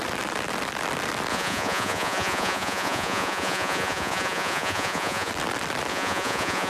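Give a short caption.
Steady rain falling on a flooded concrete yard and garden plants: a dense, even hiss of drops splashing into standing water.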